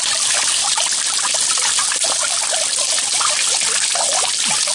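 Homemade garden fountain: water from the nozzle's jet falls back and splashes steadily onto the water in a large metal basin.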